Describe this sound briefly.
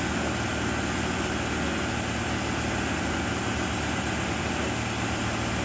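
Genie S-85 telescopic boom lift's engine running steadily at idle.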